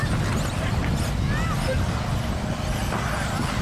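Electric 1/10-scale RC buggies racing, their motors whining in short rising and falling glides as they accelerate and brake, with a few light clicks and knocks mixed in.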